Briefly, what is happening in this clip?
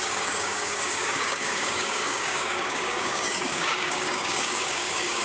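Automatic aerosol-cap assembly machine running: a steady noisy whir with a faint low hum underneath.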